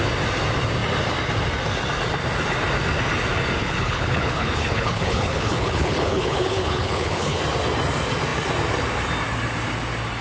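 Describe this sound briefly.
A long freight train of boxcars and container wagons rolling steadily past close by, its wheels running over the rails.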